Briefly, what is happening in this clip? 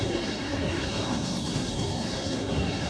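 Empty coal cars of a freight train rolling past close by: a steady loud rumble and rattle of steel wheels on rail, with a thin high wheel squeal over it.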